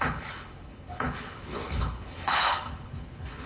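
Kitchen knife slicing cherry tomatoes into wedges on a cutting board: a few soft, irregular knocks and scrapes of the blade against the board, the strongest a little after halfway.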